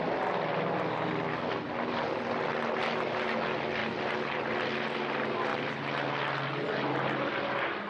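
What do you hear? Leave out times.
Grumman F7F Tigercat's twin Pratt & Whitney R-2800 radial engines and propellers running at high power through an aerobatic climb, roll and dive. The engine note shifts in pitch as the aircraft manoeuvres.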